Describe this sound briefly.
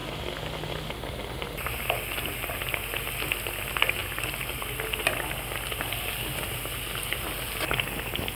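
Chira piyaju (flattened-rice and onion fritters) deep-frying in hot oil in a pan.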